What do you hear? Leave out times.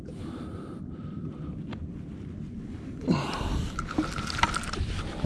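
Steady low wind rumble on the microphone.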